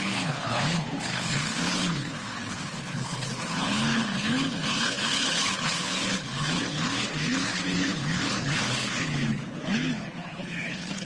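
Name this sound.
truck engine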